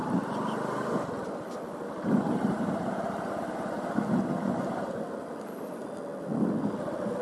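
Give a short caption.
Motorcycle engine running as the bike rides slowly.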